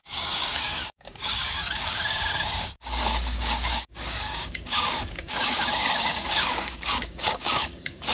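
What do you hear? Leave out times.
Electric drive motor and plastic gearing of a Yi Gong YG258-E RC toy dump truck whirring as it drives through sand, with sand scraping and crunching under the wheels. The sound stops and starts abruptly several times.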